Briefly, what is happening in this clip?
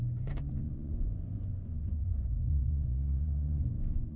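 2012 Mini Cooper S (R56) 1.6-litre turbocharged four-cylinder heard from inside the cabin, pulling away and accelerating. The engine note rises in stages.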